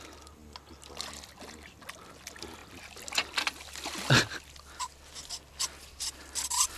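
Water trickling and splashing, with scattered clicks, knocks and rubbing, as a small carp is lifted out of the river on the fishing line.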